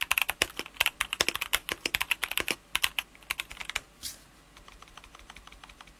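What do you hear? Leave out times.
Typing on a Sikakeyb SK1 Castle 60% mechanical keyboard with a CNC aluminium case, FR4 plate, NovelKeys Box Cream linear switches and PBT keycaps.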